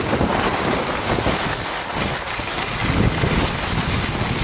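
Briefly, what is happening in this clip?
Wind rushing over the microphone of a camera carried by a moving skier, mixed with the steady scrape of skis on packed snow. The noise is loud and continuous.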